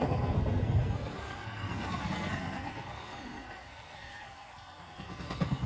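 Double-stack intermodal freight cars rolling past at trackside, steel wheels rumbling and clattering on the rails. The rumble eases about four seconds in, then picks up with sharper clacks near the end as the next wheel sets pass.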